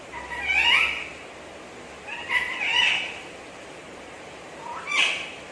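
Rose-ringed parakeet giving three short vocal sounds about two seconds apart, each sliding in pitch.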